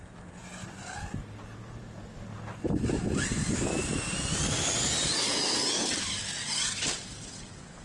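Arrma Kraton 6S RC monster truck accelerating under throttle. From about two and a half seconds in, its brushless motor whines higher and higher over a rush of noise, cuts off suddenly, and a short second burst of throttle follows about a second later.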